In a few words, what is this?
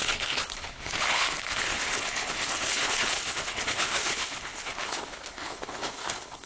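cereal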